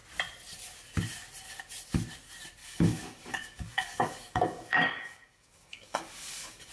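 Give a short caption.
Wooden rolling pin working a ball of croissant dough on a floured worktop: irregular knocks and clacks as the pin is pushed and set down, some with a short ringing tone, between quieter rubbing of hands and dough on the surface.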